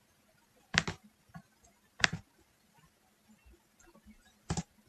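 Three faint clicks from working a computer mouse and keyboard: about a second in, a little over two seconds in, and near the end. Each is a quick double click, over a faint low steady hum.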